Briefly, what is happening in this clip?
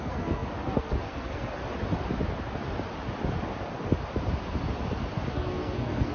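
Wind buffeting the microphone.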